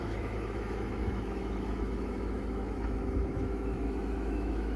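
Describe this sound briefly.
Bobcat T770 compact track loader's Kubota four-cylinder turbo-diesel running steadily.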